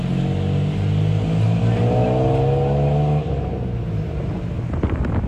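Tuk-tuk engine, heard from on board, revving up as the three-wheeler pulls away. Its pitch climbs for about three seconds, then drops back suddenly and runs on at lower revs.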